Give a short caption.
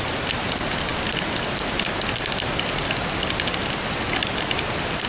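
Underwater ambience over a coral reef: a steady hiss with scattered, irregular sharp clicks and crackles.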